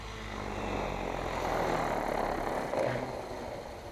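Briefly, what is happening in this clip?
Thunder Tiger Raptor E700 700-size electric RC helicopter in flight.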